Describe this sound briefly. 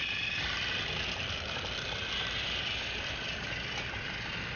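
Battery-powered TrackMaster motorized toy train running along plastic track: a steady high motor whine with the rattle of the plastic wheels and cars.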